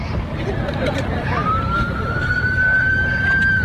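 Police vehicle siren winding up: a single wailing tone that rises about one and a half seconds in, holds high, then starts to fall near the end, over a steady low rumble.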